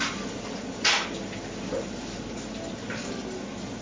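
Restaurant kitchen background: a steady low hum with water running, and two short hisses, one just after the start and one about a second in.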